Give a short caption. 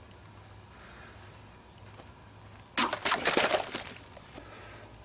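Large knife blades hacking into water-filled plastic bottles.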